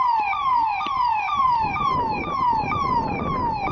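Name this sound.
siren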